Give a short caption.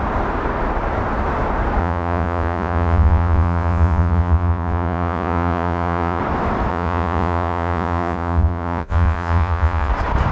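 Audi car driving through a road tunnel: steady road and traffic noise with a strong low rumble.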